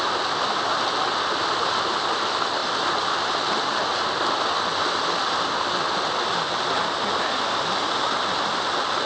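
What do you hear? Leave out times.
Steady rushing of running water, an even hiss that does not change in level.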